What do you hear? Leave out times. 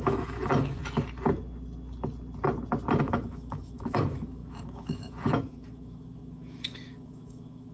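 Kitchen handling noises over a crock pot while biscuit dough is pinched off for dumplings.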